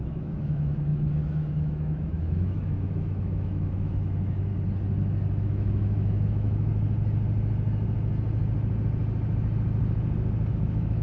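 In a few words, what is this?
truck engine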